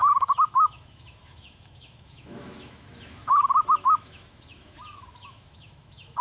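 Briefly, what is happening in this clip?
Zebra dove cooing.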